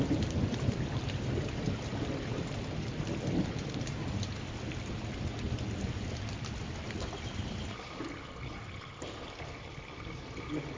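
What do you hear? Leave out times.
Heavy rain falling on pavement and stonework, a dense patter of drops.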